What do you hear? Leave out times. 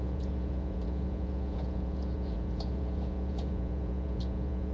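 Steady electrical mains hum with a stack of buzzing overtones, with a few faint, short clicks scattered through it.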